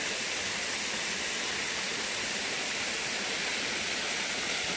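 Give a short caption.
Small waterfall splashing into a creek pool, a steady rushing.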